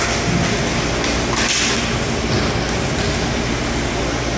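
Rink sounds of a roller hockey game: a steady low hum, with two sharp scrapes of skates, sticks or puck on the plastic floor, one right at the start and a louder one nearly two seconds in.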